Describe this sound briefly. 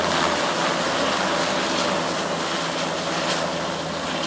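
Helicopter's turbine engine and rotor running steadily, loud, close and continuous.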